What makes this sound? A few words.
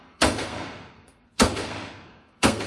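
pistol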